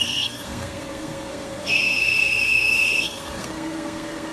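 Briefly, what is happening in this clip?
CNC lathe threading the muzzle of a Ruger 10/22 barrel under flood coolant.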